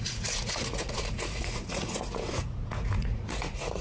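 A strip of kraft paper crumpled and twisted by hand, giving quiet, irregular crackling to give it a creased, crinkled texture.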